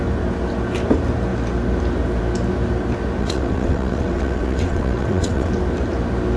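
A steady low electrical hum with scattered small clicks and smacks of a man chewing fresh shrimp, and one sharper tap about a second in.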